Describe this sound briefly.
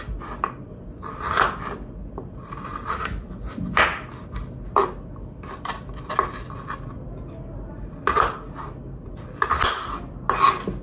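Chef's knife slicing a raw carrot into sticks on a plastic cutting board.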